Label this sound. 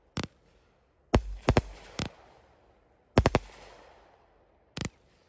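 fireworks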